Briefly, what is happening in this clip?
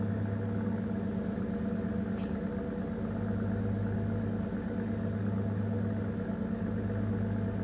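A small tanker's engine running steadily underway.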